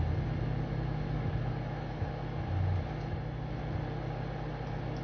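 A steady low hum, with a few soft low bumps, one near the start and one about three seconds in.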